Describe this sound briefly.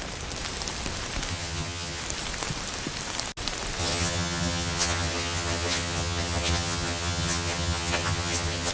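Steady drizzle falling, an even hiss with scattered drops ticking close by.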